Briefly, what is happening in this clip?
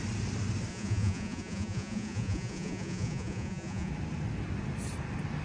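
Steady road traffic on the neighbouring highway bridge, cars and trucks running as a continuous rumble.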